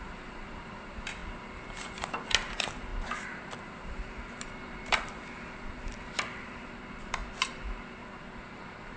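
Scattered light clicks and taps from a large kitchen knife shaving thin peel off an apple and being laid down on a plate, with small handling sounds of the cut peel. The sharpest taps come about two and a half seconds in, again past the middle, and near the end.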